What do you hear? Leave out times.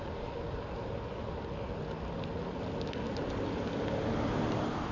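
Wind noise on the microphone and the steady rolling hum of a hybrid bicycle's Specialized Pathfinder tyres on a paved path.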